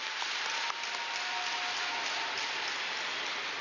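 A crowd applauding with steady clapping that holds at an even level throughout.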